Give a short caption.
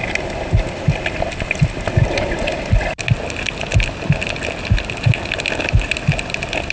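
Muffled underwater sound heard through a camera's waterproof housing.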